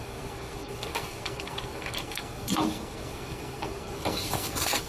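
Scattered light clicks and knocks of hands handling a gas water heater and its control valve, with one louder knock about three seconds in, over a faint steady hum.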